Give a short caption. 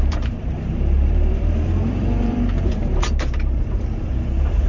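Doosan DX55 mini excavator's diesel engine running steadily under load, heard from inside the cab, as the boom and bucket move.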